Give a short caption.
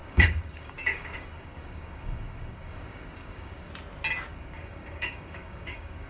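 A homemade pump drill, a steel pipe spindle with a drill chuck and a square steel crossbar on a rope, pumped up and down to bore into a wooden board.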